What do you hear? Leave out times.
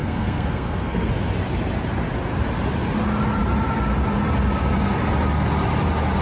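Fire apparatus responding: traffic and diesel engine noise with a faint siren.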